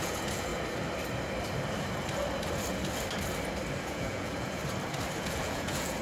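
Freight train wagons rolling past close by: a steady rolling rumble of steel wheels on rail, with a few scattered sharp clicks.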